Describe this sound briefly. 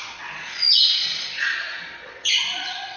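African grey parrot calling.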